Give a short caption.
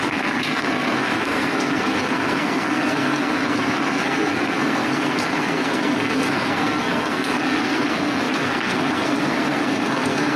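Chicken curry simmering and bubbling steadily in a pan on the stove as it is left to thicken, over a steady low hum.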